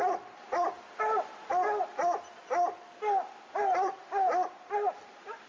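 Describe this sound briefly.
Coonhounds barking treed at the base of a tree.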